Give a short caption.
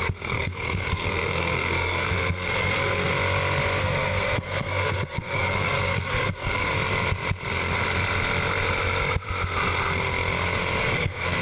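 Racing kart engine running at speed, recorded onboard the kart, its pitch slowly rising and falling through the corners and straights. The sound breaks up with frequent brief dips.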